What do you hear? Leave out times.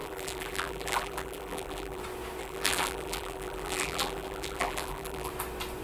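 Laptop keyboard keys tapped in scattered, irregular clicks, over a steady faint hum.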